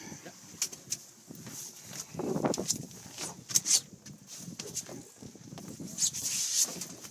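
Handling noise of a camera being passed around and moved about: rustling against clothing with scattered knocks and taps.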